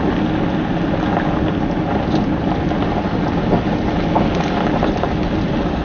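Steady road and tyre noise of a vehicle towing a caravan slowly along a dirt track, heard from inside the cabin, with a few scattered small ticks.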